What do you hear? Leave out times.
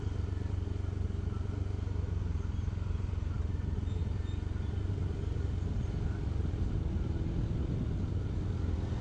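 Motorcycle engine idling steadily while stopped at a stoplight.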